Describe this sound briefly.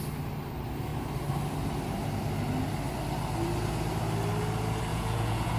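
Diesel engine of a Blue Bird Express 4500 coach bus running as it pulls away.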